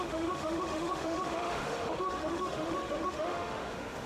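A sumo referee (gyoji) calling "nokotta, nokotta" during a bout: a rapid string of short, high-pitched chanted calls, about three a second, that urge on the grappling wrestlers.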